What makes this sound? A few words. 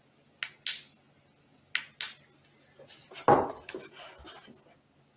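flashlight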